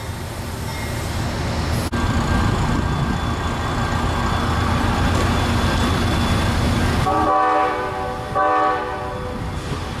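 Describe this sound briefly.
Amtrak passenger train starting to move.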